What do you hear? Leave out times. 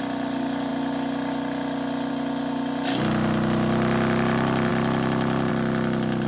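Tuned BMW 335i's N54 twin-turbo inline-six running just after a cold start, having sat for about a month.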